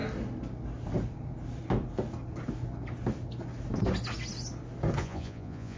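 Hollow plastic knocks and thumps from a small child clambering on a plastic toy slide. The loudest bump comes about four seconds in, followed by a short sliding rush, and another thump comes a second later.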